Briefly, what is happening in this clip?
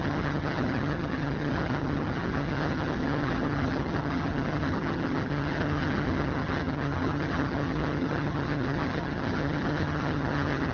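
Motorcycle cruising at speed: a steady engine drone under a loud, even rush of wind and road noise.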